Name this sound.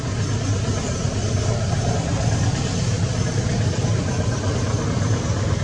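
rumble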